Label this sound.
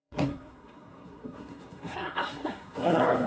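dog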